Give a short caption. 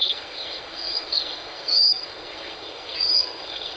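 Birds calling.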